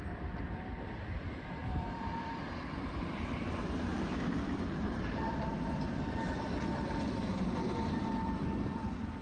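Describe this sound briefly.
Tatra tram running along the track: steady rumble of steel wheels on rails.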